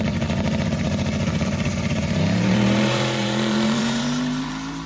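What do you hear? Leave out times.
Drag car (an older four-door sedan) launching and accelerating down the strip at full throttle.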